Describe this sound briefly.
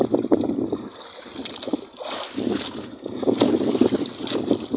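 Water sloshing and slapping against the hull of a small fishing boat, in uneven splashes and knocks, with wind buffeting the microphone.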